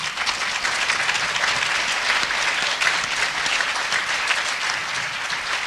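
Audience applauding: many hands clapping steadily, starting at once and easing a little toward the end.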